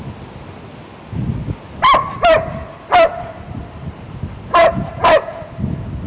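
A large golden retriever-type dog barks five times, three quick barks and then two more after a short pause.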